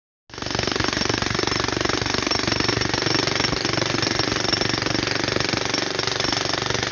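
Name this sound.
power tool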